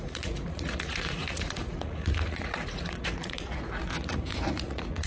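A sheet of paper rustling and crinkling as it is folded and creased by hand, with many small irregular crackles and a soft thump about two seconds in.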